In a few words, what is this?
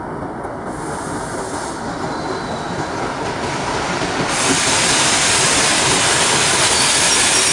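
train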